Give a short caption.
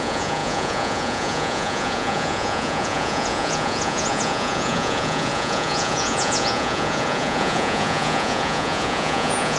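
Ikarus bus diesel engine running as the bus manoeuvres and drives off, with a few short air hisses.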